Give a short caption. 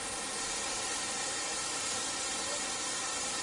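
Narrow-gauge steam locomotives standing in steam, hissing steadily throughout.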